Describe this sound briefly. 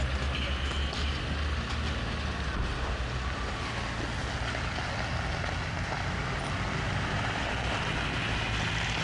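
Off-road 4x4 engines running as the vehicles drive along a slushy, icy snow track.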